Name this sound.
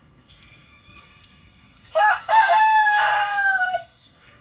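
rooster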